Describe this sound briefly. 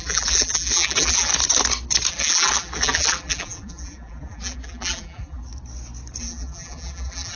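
Foil wrapper of a Pokémon TCG booster pack crinkling and crackling as it is opened and the cards are worked out.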